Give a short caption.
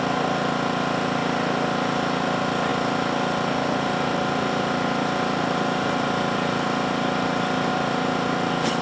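An emergency vehicle's engine idling steadily.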